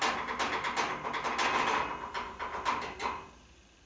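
A knife clattering and scraping on a board, a quick run of many sharp clicks and knocks that stops shortly before the end.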